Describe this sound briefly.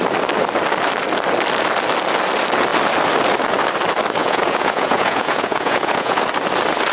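Strong wind buffeting the microphone over the steady rush of large storm waves on Lake Superior breaking against a rocky shore.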